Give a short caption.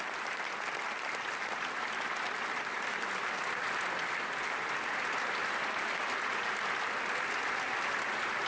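Large audience in an auditorium applauding without a break: dense, continuous clapping with scattered voices.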